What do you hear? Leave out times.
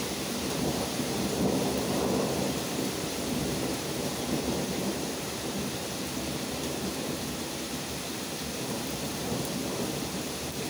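Steady hiss of heavy rain falling.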